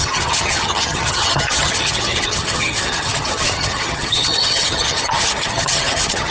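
Hands rubbing and peeling modelling clay off a plaster block, with scraping, handling noise and three short knocks of the block against a wooden board. A brief high squeak comes about halfway.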